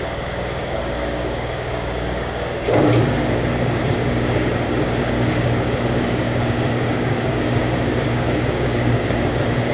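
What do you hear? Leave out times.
Metal lathe running as it turns Delrin plastic stock: a steady motor and gear hum while the cutting tool takes a pass along the bushing's diameter.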